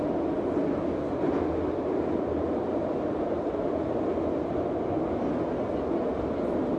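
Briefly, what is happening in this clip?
Vintage Moscow metro car running between stations, heard from inside the car: a loud, steady rumble of wheels on rail and running gear.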